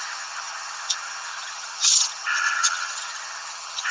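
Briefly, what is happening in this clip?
Eurasian tree sparrows pecking at sunflower seeds on a feeder tray.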